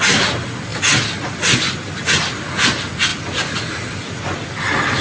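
Black Sharpie marker tip scratching across drawing paper in a run of quick short strokes, hatching a shadow: about seven strokes, roughly two a second, that trail off after about four seconds.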